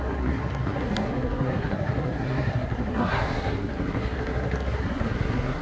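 Honda CRF300 Rally's single-cylinder engine running steadily at low revs in second gear as the motorcycle creeps forward at walking pace. A brief rush of noise about two and a half seconds in.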